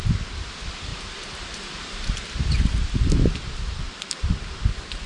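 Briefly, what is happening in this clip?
Wild birds at a feeder giving a few short, high, downward-sliding chirps.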